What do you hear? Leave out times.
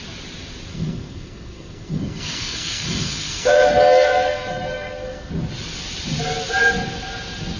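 Steam locomotive blowing off steam in repeated loud hissing blasts.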